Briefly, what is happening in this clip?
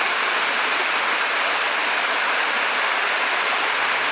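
Creek water rushing over rock ledges and a small waterfall splashing down into a pool, a steady, even rush of running water.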